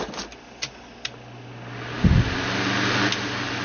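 Honeywell HT-904 turbo fan switched on for a test: its motor hums low and steady, and from about halfway a rush of air from the spinning blade rises and holds, with a thump as it gets going. Its freshly serviced bearings let it spin up freely.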